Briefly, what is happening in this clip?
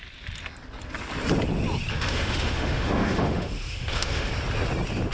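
Wind rushing and buffeting over the microphone while moving fast, loud and uneven.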